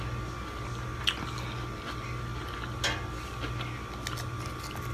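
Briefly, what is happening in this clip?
Sour cream and onion ridged potato chips being bitten and chewed close up.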